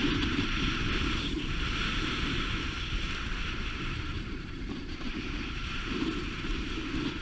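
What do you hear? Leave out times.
Snowboard sliding and carving over packed snow, a steady scraping hiss that swells and eases with the turns, with wind on the microphone.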